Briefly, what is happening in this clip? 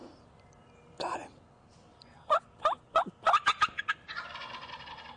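Eastern wild turkey gobbler gobbling.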